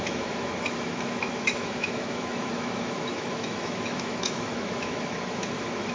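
Sparse light metallic clicks and clinks of a knife working at the Babbitt bearing of a Ford Model T connecting rod, trimming off Babbitt left proud by machining, over a steady background hum. The sharpest clicks come about one and a half seconds in and again past the four-second mark.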